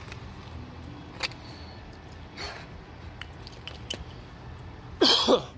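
A young girl coughs twice in quick succession near the end, two short loud coughs, each falling in pitch. They are the coughs of her chronic habit cough.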